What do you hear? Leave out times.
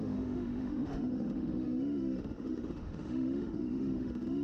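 Yamaha YZ250 two-stroke dirt bike engine, heard from on board, revving up and down as the bike is ridden around a motocross track. Its pitch keeps rising and falling as the rider rolls off for a turn and gets back on the throttle.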